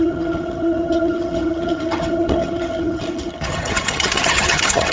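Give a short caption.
A steady low hum with a few scattered soft knocks.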